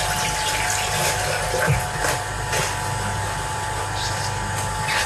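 Nama J3 cold press (slow masticating) juicer running with a quiet, steady hum as it slowly grinds vegetables, with juice trickling from the outlet into a jug and a few light knocks, the sharpest about one and a half seconds in.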